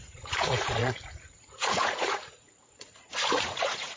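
Water splashing in a woven bamboo basket holding fish and muddy water, in three short bursts about a second and a half apart, as the fish are handled in it.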